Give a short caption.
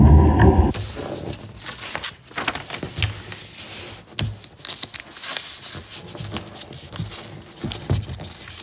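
A sheet of white paper being folded and creased by hand: irregular rustling, crinkling and sliding as the folds are pressed flat.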